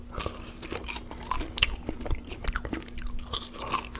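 Close-miked chewing of a sauce-dipped McDonald's french fry: irregular crunchy clicks and mouth sounds.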